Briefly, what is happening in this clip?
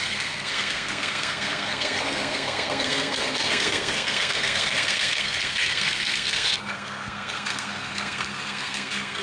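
Battery-powered Tomy toy trains running on blue plastic track: small motors whirring and wheels rattling over the plastic rails and joints, a steady mechanical clatter.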